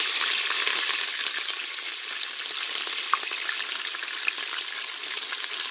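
Chopped green chillies frying in hot coconut oil in an electric pressure cooker pot on stir-fry mode: a steady crackling sizzle with a few sharp pops.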